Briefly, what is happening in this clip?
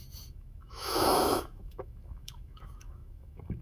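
A person slurps coffee from a ceramic cupping bowl to taste it.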